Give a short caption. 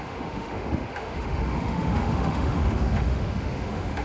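City street ambience.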